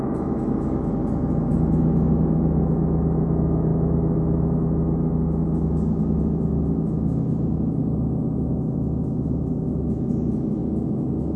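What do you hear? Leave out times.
39-inch Nepalese wind gong ringing on in a dense, sustained wash of low tones, set going with a hard rubber ball mallet, with a steady throbbing pulse underneath.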